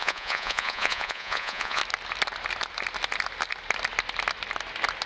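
Many people applauding: a dense, irregular run of hand claps.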